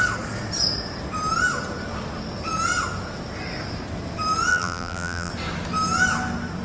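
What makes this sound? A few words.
bird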